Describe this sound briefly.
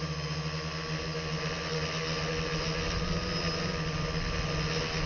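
Electric motors and propellers of a radio-controlled multirotor drone whining steadily as it flies, heard from its own onboard camera, the pitch drifting a little with throttle.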